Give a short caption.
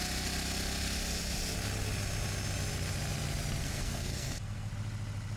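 KTM 790 Duke's LC8c parallel-twin engine through its stock exhaust, heard onboard: it pulls along with wind noise.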